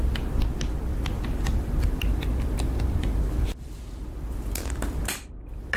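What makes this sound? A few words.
slime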